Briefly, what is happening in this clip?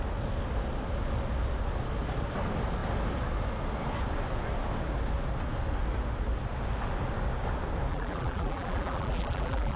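Steady road-traffic noise from buses, trucks and cars, heard while cycling, with a heavy low rumble of wind on the microphone.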